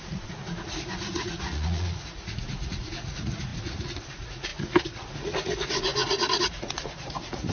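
Pencil scratching on a laminated MDF board as cut lines are marked, with handling noise from the panels and a sharp knock past the middle. A rapid run of scribbling strokes comes near the end, and a faint high chirp repeats about once a second behind it.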